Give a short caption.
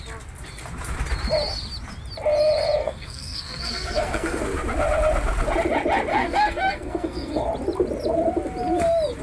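Collared doves cooing over and over.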